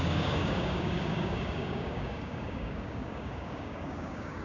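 Low-flying plane, which he takes for an RAF aircraft, roaring past very close and fading away steadily as it moves off.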